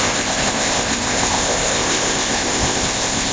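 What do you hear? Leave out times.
Freight train of tank wagons rolling past over a stone arched viaduct.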